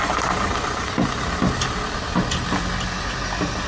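Luton box van's engine running as it drives off across loose gravel, with a few sharp clicks, the loudest three coming about one, one and a half, and two and a half seconds in.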